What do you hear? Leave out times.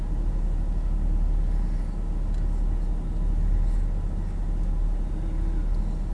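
Car engine running steadily, a low rumble heard from inside the cabin, with a few faint clicks.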